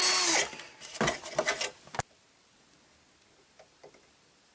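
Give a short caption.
Cordless drill/driver boring a small hole into a hard plastic post, its motor whine wavering in pitch as the bit bites.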